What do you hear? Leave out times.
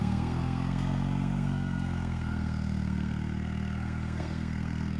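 Four-wheeler (ATV) engine running under load while skidding logs on chains along a dirt track.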